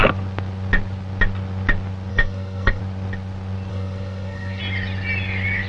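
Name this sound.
metronome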